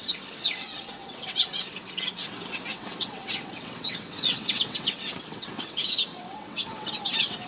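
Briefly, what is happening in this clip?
Gouldian finches fluttering onto a hand, wings flapping, amid many short, high chirps from small birds.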